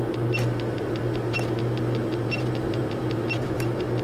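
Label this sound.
surge generator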